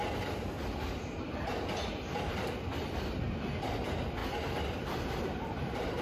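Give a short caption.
Tokyo Waterfront Area Rapid Transit 70-000 series electric train pulling out of a station platform and gathering speed, its running noise growing steadily louder as the cars roll past.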